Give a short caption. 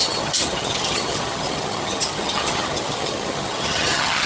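Metal climbing gear on a harness clinking in short clusters of light clicks and jingles as the climber moves.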